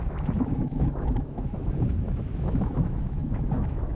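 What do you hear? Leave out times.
Wind buffeting the microphone over the rush of water along the hull and wake of a racing sailboat under way, a steady low noise throughout.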